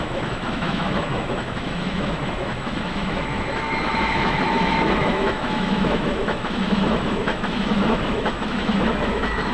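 A SÜWEX regional electric multiple unit rolling past at low speed, its wheels clacking over the rail joints about once a second over a steady rumble, with a faint electric whine in the middle; the sound thins out near the end as the last car goes by.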